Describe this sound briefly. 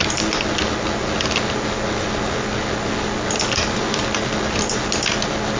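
Computer keyboard keys and mouse buttons clicking in scattered, irregular clusters, over a faint steady hum.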